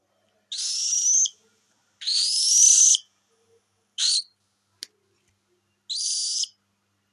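Young cockatiel giving four separate rising, raspy calls, the second the longest and loudest, with a single sharp click about midway.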